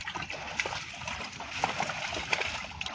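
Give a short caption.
Cattle hooves sloshing and splashing through shallow muddy water, an irregular run of wet steps over a continuous watery noise.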